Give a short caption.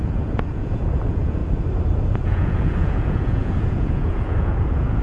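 Falcon 9 first stage's nine Merlin 1D engines heard in ascent as a steady low rumble with a few faint crackles.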